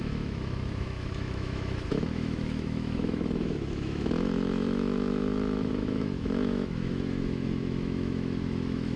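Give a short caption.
Dirt bike engine riding on a dirt road, its pitch rising and falling again and again as the throttle opens and closes and the rider shifts.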